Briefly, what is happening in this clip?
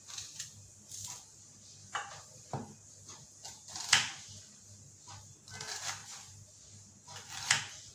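Kitchen knife slicing through a halved red onion against a wooden chopping board: scattered light knocks and crunches at an uneven pace.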